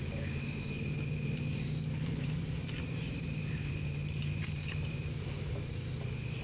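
Evening insects chirring steadily in repeated pulsing trills, over a low steady rumble, with a few faint ticks.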